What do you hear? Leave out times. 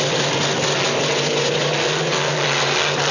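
Several demolition derby vans and pickup trucks running and revving their engines together, a loud, continuous mix of engine notes rising and falling.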